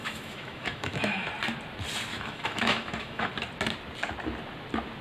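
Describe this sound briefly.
Oracle cards being handled on a table: scattered soft taps and slides as cards are picked up and laid down.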